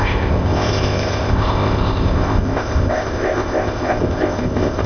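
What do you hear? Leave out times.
Small forest-railway diesel locomotive running, heard from inside its cab: engine hum with clicks and knocks from the wheels and running gear.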